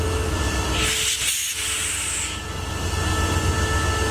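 Diesel locomotive No. 5112 running with a steady low engine rumble as it hauls a train of tank wagons past. About a second in, a burst of hissing lasts about a second and a half.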